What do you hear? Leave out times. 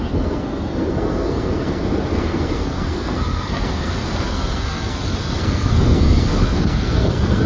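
Wind buffeting the microphone over choppy lake water, a steady rumbling noise.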